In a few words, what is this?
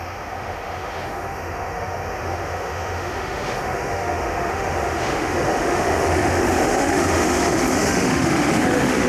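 freight train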